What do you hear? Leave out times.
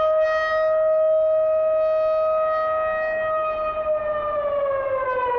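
Civil defence warning siren sounding its wavy tone, the signal that a threat has occurred, sounded here as a test.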